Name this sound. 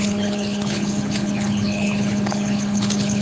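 hum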